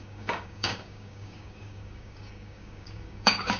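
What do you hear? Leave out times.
Pressure cooker whistle weight being set onto the vent pipe of a stainless steel lid.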